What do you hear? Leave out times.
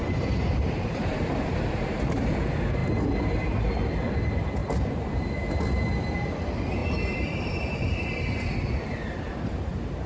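Tokyu 5080 series train cars rolling slowly in reverse during a shunting move.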